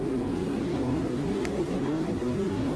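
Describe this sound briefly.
Steady low rumble of a moving vehicle heard from inside its cabin: engine and road noise.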